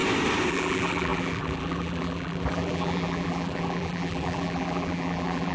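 City transit buses running through an enclosed bus concourse: one bus's engine noise fades as it pulls away, then a steady lower rumble as the next bus rolls in. A single sharp click about two and a half seconds in.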